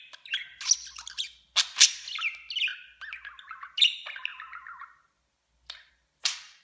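A budgerigar chattering in a fast run of high chirps and warbled notes for about five seconds. After a short pause, one sharp chirp comes near the end.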